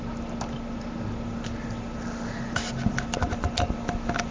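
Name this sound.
clicks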